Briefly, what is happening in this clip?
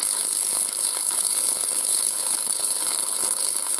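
Flux-cored wire welding arc from a Parkside PFDS 120 A2 gasless welder, crackling steadily through one long continuous bead, with a faint steady tone underneath.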